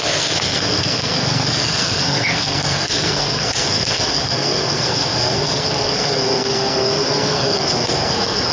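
Insects keep up a steady, high-pitched drone, with a few sharp clicks scattered through it.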